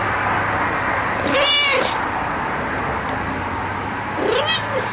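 Long-haired domestic tabby cat meowing twice: a loud meow about one and a half seconds in, then a shorter, fainter one near the end, each rising and falling in pitch.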